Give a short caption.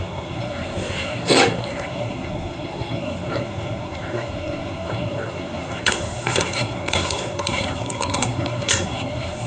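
Eating sounds: a plastic spoon clicking and scraping on a plate of rice.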